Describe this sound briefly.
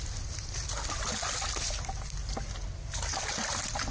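Hands splashing and sloshing through shallow muddy water in irregular strokes, with wet mud dropped into a plastic bucket.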